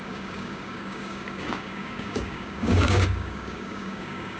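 A single short clunk and rattle, about three seconds in, as the wheel loader's rear engine cover is swung open, with a few faint handling clicks before it.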